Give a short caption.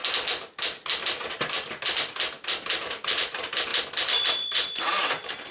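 Smith-Corona Galaxie Deluxe manual portable typewriter being typed on fast: a dense, rapid run of typebar clacks with a few short pauses.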